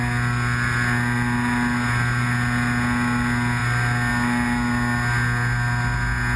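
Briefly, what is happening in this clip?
Parkzone Radian Pro RC glider's brushless electric motor and propeller, heard from a camera on board the plane.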